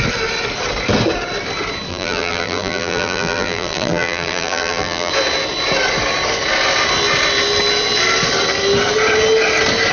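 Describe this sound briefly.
Traxxas TRX-4 Sport RC crawler's electric motor and geared drivetrain whining as it crawls over rock.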